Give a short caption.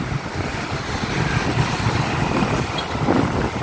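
City street traffic: motorbikes and cars running past in a continuous wash of engine and tyre noise that swells and fades as vehicles go by.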